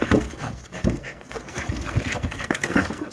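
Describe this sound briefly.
Welsh corgi panting as she mouths and nudges a soccer ball across concrete, with irregular scuffs and knocks.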